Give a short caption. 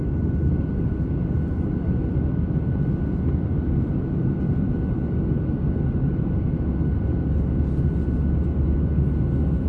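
Cabin noise inside a Boeing 737-800 climbing out: the steady rumble of its CFM56-7B engines and the airflow.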